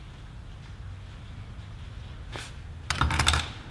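Hand tools being handled in the pockets of a tool bag: one soft click, then a quick cluster of sharp clicks and rattles about three seconds in, as the tools knock together.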